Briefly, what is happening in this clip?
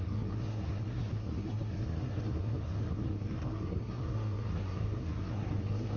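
Engine of an off-road utility vehicle running at a steady pace as it drives over rough field ground, a constant low drone with rattle and road noise.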